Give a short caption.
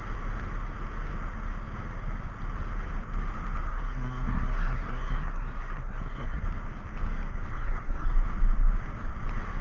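Steady wind and engine noise on an action camera's microphone while riding a motorcycle through traffic.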